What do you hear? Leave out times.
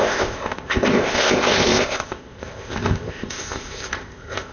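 A cardboard shipping box is torn open along its tear strip: ripping and rasping cardboard, with flaps rustling and scraping as they are pulled back.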